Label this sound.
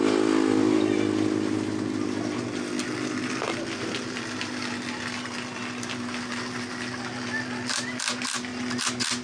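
engine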